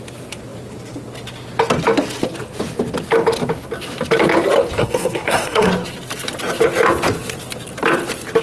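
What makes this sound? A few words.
power tool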